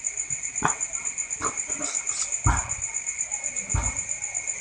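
Steady, fast, even high-pitched insect chirping, with four soft knocks from handling a peeled boiled balut egg.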